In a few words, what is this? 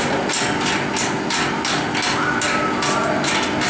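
ratchet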